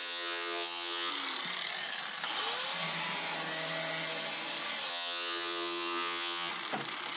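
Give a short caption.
Angle grinder with a cut-off wheel cutting through a rusted steel truck rocker panel.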